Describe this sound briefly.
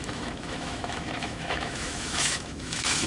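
Packing paper crumpling and rustling as a hand pulls it out of a new backpack's laptop compartment.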